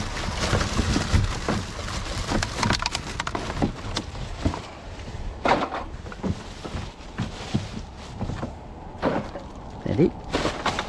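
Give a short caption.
Plastic rubbish bags crinkling and rustling as gloved hands rummage through them inside a plastic wheelie bin, with scattered knocks of items against the bin.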